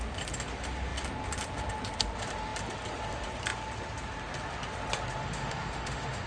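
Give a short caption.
Rain falling, with scattered drops ticking sharply on a hard surface over a steady hiss and a low rumble.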